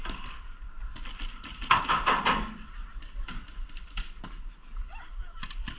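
Paintball markers firing across the field: scattered sharp pops and short rapid strings of shots, with a burst about one and a half seconds in and another near the end.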